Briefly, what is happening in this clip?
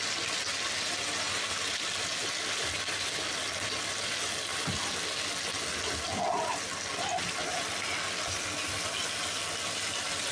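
Green beans, potatoes and ground meat frying in a nonstick pan with a steady sizzle, and a metal spoon stirring and knocking against the pan now and then.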